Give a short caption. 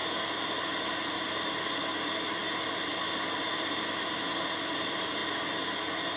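Steady buzzing hum with hiss, unchanging throughout: background noise of a VHS tape playing through a TV set.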